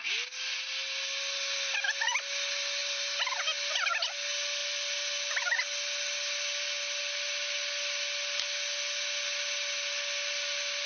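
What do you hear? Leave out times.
Electric heat gun running, with a steady fan hiss and motor hum.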